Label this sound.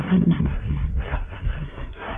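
footsteps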